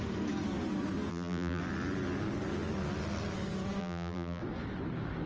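A gate-full of motocross bikes at full throttle, pulling away from the start, with the rider's own Yamaha YZ125 two-stroke nearest and loudest. The engine note holds high and steady for about four seconds, then wavers.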